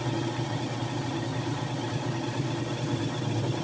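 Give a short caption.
A few light clicks of hands working at the chuck.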